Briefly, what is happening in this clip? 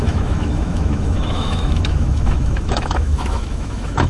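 A car's road and engine noise heard from inside the cabin as it slows down, a steady low rumble and tyre hiss that fade gradually.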